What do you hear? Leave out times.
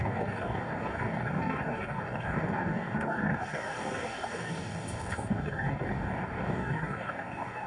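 Scuba diver breathing through a regulator underwater.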